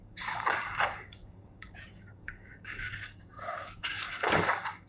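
A run of short, scratchy rubbing strokes at irregular spacing, the loudest near the end.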